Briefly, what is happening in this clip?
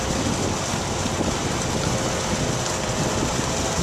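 Steady wind noise buffeting the microphone aboard a boat underway, over the low, even rush of the boat's engine and water.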